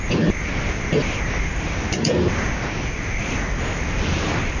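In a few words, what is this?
computer mouse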